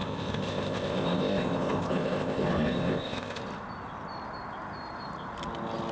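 Husqvarna robotic lawn mower running across grass: a steady motor hum, with a brief louder noise about two and a half seconds in.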